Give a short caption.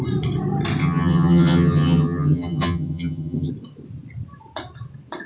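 Diners' forks clinking against plates and bowls, with sharp scattered clinks throughout.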